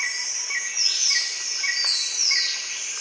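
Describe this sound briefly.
Dense chorus of bird calls and insects.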